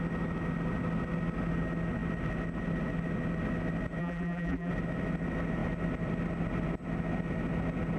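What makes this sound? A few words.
helicopter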